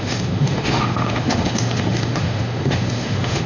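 Wooden spatula stirring leafy greens through a pot of mung bean stew, with a few light knocks of the spatula against the stainless steel pot.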